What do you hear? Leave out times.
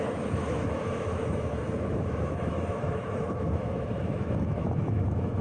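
A train running past and moving away, its rumble with a few held tones slowly fading.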